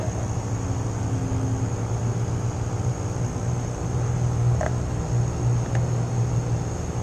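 A steady low mechanical hum with a faint, constant high-pitched whine above it, and two faint clicks a little past the middle.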